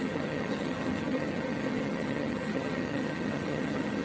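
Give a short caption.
Steady background hum and hiss of room noise, like a running fan or air conditioner, with a few steady tones through it and no sharp events.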